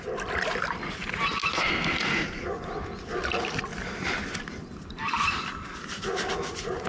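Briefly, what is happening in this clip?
A hooked wels catfish splashing and swirling at the water's surface as it fights.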